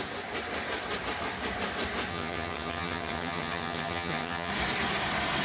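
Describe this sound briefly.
Peppercorn A2 Pacific steam locomotive No. 60532 and its train approaching, growing steadily louder from faint to loud as it draws near.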